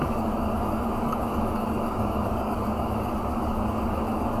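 Steady mechanical hum: an even whir with a constant low drone, unchanged throughout.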